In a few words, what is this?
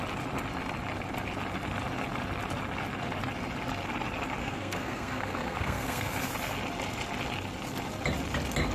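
cooking pot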